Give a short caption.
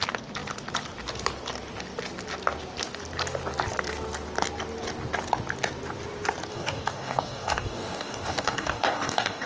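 American Pit Bull Terrier gnawing and chewing a raw meaty bone.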